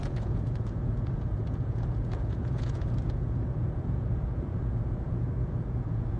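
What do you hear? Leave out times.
Steady low rumble of a car's engine and tyres, heard from inside the cabin while driving along a road.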